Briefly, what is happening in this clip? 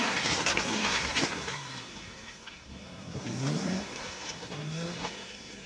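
Jeep Wrangler JK engine revving up and down again and again while the Jeep crawls over rocks, with sharp knocks and cracks of rock under the tyres.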